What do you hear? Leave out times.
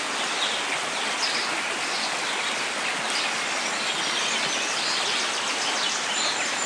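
Steady outdoor hiss with high chirping calls, likely from birds, coming and going throughout.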